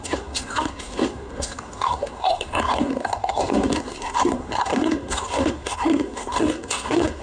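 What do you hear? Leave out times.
Hard ice cubes being bitten and chewed.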